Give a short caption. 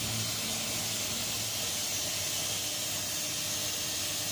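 CNC plasma torch arc cutting steel plate, a loud steady hiss.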